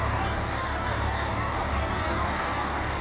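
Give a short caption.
Diesel engine of an Oshkosh airport deice truck running steadily.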